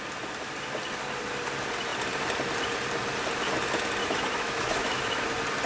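Cab noise of a school bus on the move: engine and road noise from a dirt road, with the dash heater-AC blower blowing air through the vents. A steady hiss with a faint steady hum, building slowly louder.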